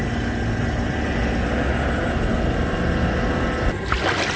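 Diesel engines of a Navy landing craft utility (LCU) running steadily across the water, heard as a low rumble with a faint steady hum. About four seconds in, a brief rushing hiss cuts across it.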